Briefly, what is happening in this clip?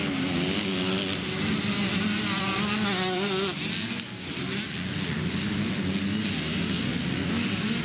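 Several motocross bikes racing, their engines revving up and down in overlapping, wavering pitches.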